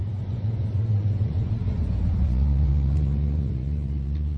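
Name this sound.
vehicle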